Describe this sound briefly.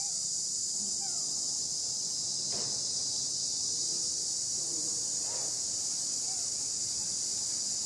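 Steady, unbroken high-pitched drone of an insect chorus in forest, with a few faint short chirping calls scattered through it.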